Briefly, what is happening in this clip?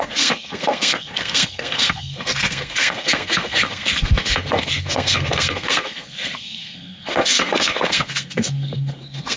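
Hand-pumped vacuum fluid extractor being worked to suck engine oil up a jet ski's dipstick tube.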